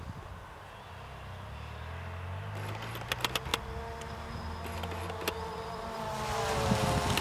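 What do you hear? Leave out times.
Multirotor drone's propellers humming overhead.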